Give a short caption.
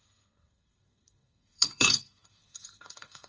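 A wooden craft stick stirring instant espresso powder into thick matte gel medium in a clear plastic cup: a long run of rapid scraping ticks against the cup.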